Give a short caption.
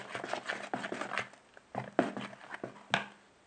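A metal spoon stirring and mixing thick hummus in a bowl, with irregular scraping and clinking against the bowl's sides.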